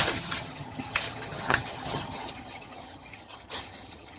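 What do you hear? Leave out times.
Scissors snipping through a sheet of paper: a string of sharp, irregularly spaced snips with paper rustling between them.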